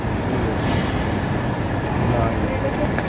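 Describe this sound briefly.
Airport terminal hall ambience: a steady background of air-handling noise and distant voices.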